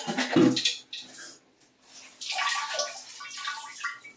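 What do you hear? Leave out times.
Water splashing and dripping in an emptied toilet tank as the leftover water is mopped out with a rag.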